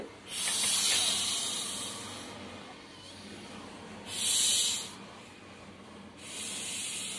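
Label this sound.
kitten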